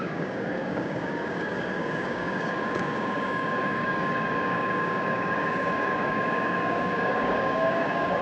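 Taipei Metro C381 train pulling away from a station, heard from inside the car: a steady high electric whine over the running noise, growing slowly louder as it gathers speed, with a further tone rising near the end.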